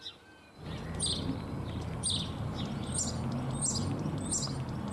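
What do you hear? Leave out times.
Goldfinches twittering and calling: a faint, busy run of short high chirping notes that goes on throughout.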